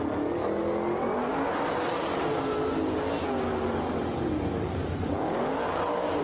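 1972 Chevrolet K5 Blazer autocross race truck's engine revving hard on a timed run. The pitch climbs, sags about three and a half seconds in as the driver lifts, then climbs again near the end.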